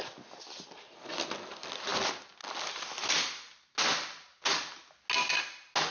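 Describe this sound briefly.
A Lego set's cardboard box being opened by hand.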